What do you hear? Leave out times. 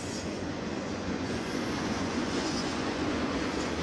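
BNSF intermodal freight train, flatcars carrying truck trailers and containers, rolling steadily past with a continuous rumble and rattle of wheels on rail.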